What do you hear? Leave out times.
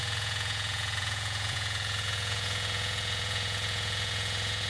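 Volvo Penta inboard marine diesel engine running steadily, heard from inside the engine compartment, with a low, even hum. It drives a propeller shaft line that vibrates and leaks.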